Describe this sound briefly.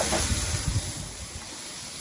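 Ground meat sizzling and hissing in a very hot skillet as the pan flames up over the gas-grill burner.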